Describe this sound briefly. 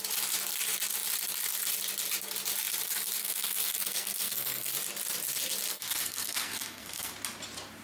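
Baking paper crinkling and rustling as it is folded and pinched shut, with many short crackles and light clicks of metal paper clips being pushed onto the folded edge.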